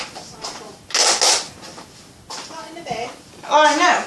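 Two short, sharp knocks or rattles close together about a second in, from objects being handled, followed near the end by brief snatches of a person's voice.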